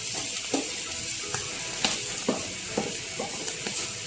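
Egg frying in hot oil in a pan, a steady sizzle, with a few short scrapes and taps of a steel ladle against the pan as it is worked under the egg to flip it.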